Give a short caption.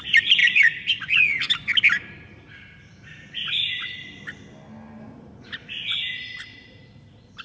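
Red-whiskered bulbul singing.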